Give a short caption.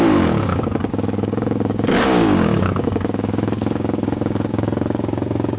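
Pit bike's Daytona four-stroke single engine through an open exhaust with no insert.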